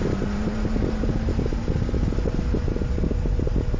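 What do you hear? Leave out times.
Sand limo prerunner truck's engine, loud and close, revving and accelerating as the truck drives across sand. Its pitch climbs a few times as it pulls through the gears.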